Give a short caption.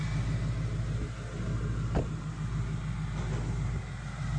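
LBZ Duramax 6.6-litre V8 turbodiesel idling steadily just after a successful cold start at about 10°F, having sat for over a month without the block heater plugged in. A low, even rumble.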